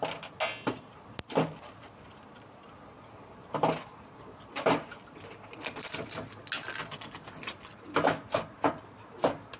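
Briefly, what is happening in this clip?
Eurasian red squirrel scrabbling at a large pine cone on a window ledge: irregular clicks and scratches in several short clusters.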